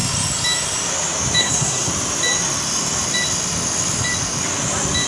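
Small toy quadcopter's rotors whining steadily as it flies, with wind rumbling on the microphone. A short beep sounds about once a second throughout.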